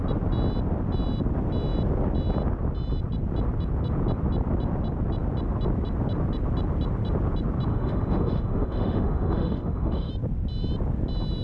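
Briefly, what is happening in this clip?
Wind rushing over the microphone of a paraglider in flight.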